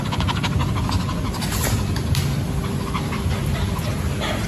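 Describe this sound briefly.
Puppies panting close by, with scattered light clicks over a low steady rumble.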